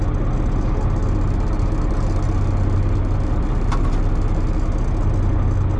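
Fishing boat's engine running steadily at idle: a constant low hum, with one faint click about three and a half seconds in.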